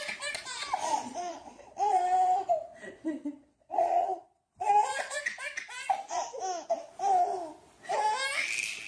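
A baby laughing in repeated bursts, with brief pauses about three and a half and four and a half seconds in and a high rising squeal near the end.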